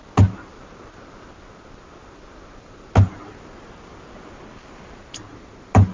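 Three sharp computer-mouse clicks, roughly three seconds apart, with a fainter click just before the last one, over a quiet room background.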